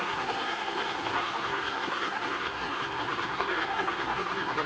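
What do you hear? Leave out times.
Model railroad freight cars rolling past on metal track, a steady rolling rush whose tone slowly sweeps and shifts as the cars go by close.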